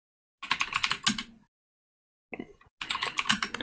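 Typing on a computer keyboard: a quick run of keystrokes about half a second in, a brief faint patter around two and a half seconds, and a second run from about three seconds in.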